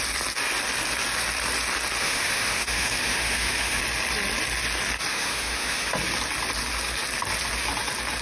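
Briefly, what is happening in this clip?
Diced onion and pickled jalapeños sizzling steadily in a nonstick frying pan, stirred with a wooden spatula that now and then clicks and scrapes against the pan.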